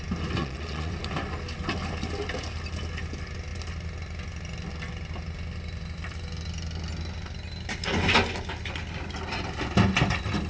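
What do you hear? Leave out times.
Heavy diesel engines running steadily while a Komatsu hydraulic excavator loads broken rock into a dump truck's steel body. Loads of rock crash into the truck bed several times.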